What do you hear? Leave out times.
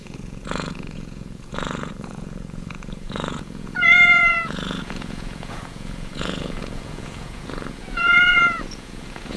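Cat purring steadily in regular pulses while nursing kittens suckle.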